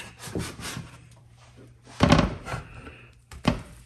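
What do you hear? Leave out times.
A plastic spatula scraping under a pancake on a nonstick griddle and flipping it.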